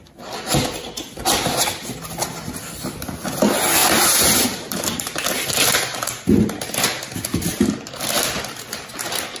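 Packaging being handled: a cardboard box opened, foam packing pieces lifted out and a plastic bag crinkling, in irregular rustles with a few soft knocks.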